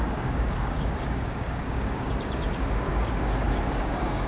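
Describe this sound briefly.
A motor vehicle passing.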